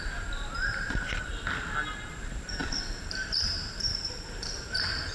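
Basketball shoes squeaking on a hardwood court floor in short chirps throughout, with two sharp thuds of a ball bouncing about a second in.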